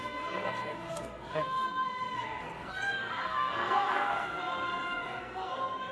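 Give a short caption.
Curlers shouting sweeping calls to the sweepers.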